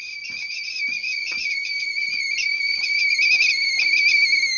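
Stovetop whistling kettle at the boil: one steady, high whistle that grows louder, with a few light knocks.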